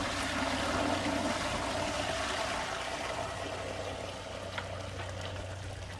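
Hydrogen peroxide poured in a steady stream from a 5-gallon plastic bucket into a 20-quart stainless steel stockpot, splashing and foaming as it fills the pot. The pouring sound eases off gradually toward the end.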